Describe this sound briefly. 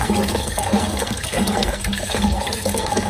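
Vinegar poured in a steady stream from a plastic bottle into a large plastic jug, gurgling and splashing.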